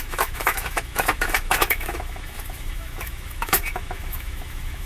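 A deck of tarot cards being shuffled by hand: quick card slaps about four or five a second for the first two seconds, then softer, sparser card sounds with one sharper snap later on.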